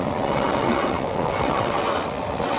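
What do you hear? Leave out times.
Kintetsu Minami Osaka Line train running on the rails.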